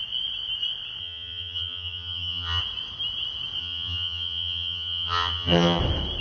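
A night chorus chirping steadily at a high pitch. Near the end a louder, low rush of noise comes in.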